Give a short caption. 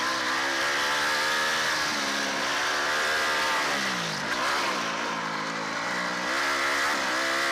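Full race spec Honda CRF250R's single-cylinder four-stroke engine heard on board.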